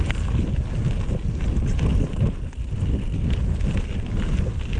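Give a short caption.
Mountain bike riding down a gravel trail: tyres crunching over loose stones and the bike rattling with frequent small knocks, under heavy wind rumble on the camera microphone.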